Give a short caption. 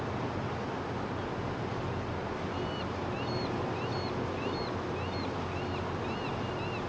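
Steady low drone under a wash of wind and water noise.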